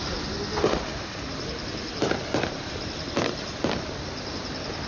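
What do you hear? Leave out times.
Large aerial fireworks shells going off.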